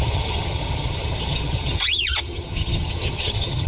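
Fillet knife cutting into a mutton snapper behind the head, scraping through scales and skin with scattered small clicks over a low rumble. About two seconds in comes a short high squeak that rises and falls.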